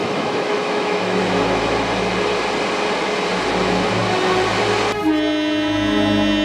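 A Taiwan Railways train rolls out of a tunnel. About five seconds in, its horn starts a long, steady blast, sounded as a mourning salute at the crash site.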